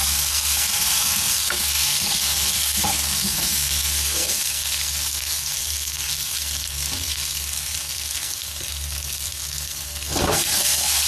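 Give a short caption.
Chunks of potato sizzling steadily in oil in a frying pan.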